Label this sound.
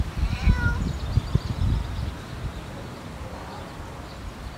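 cat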